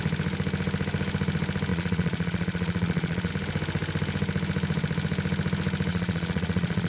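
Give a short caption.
Big-bore GY6 scooter engine running steadily at idle while its carburetor's air-fuel screw is turned a quarter turn clockwise to richen the mixture.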